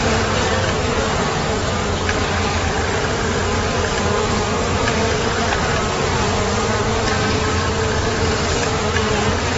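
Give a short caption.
Honeybees at a hive entrance, their buzzing a steady hum.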